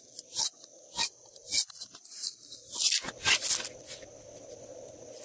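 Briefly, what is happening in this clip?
Hands squeezing, pressing and folding glossy slime, making irregular sharp clicks and pops that come in quick clusters with short pauses between.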